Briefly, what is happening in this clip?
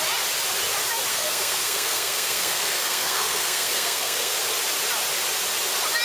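Steady rush of water pouring down artificial rock waterfalls and water slides, with scattered distant voices calling and chattering over it.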